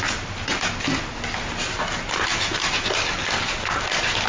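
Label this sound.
scissors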